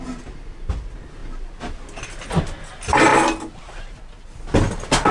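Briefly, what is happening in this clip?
Scattered knocks, clicks and clinks of objects being handled and moved about inside a small wooden room.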